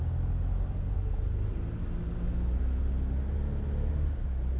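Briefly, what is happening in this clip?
Off-road 4x4's engine running in a steady low drone as the vehicle drives slowly along a snowy dirt track, its note rising and falling a little.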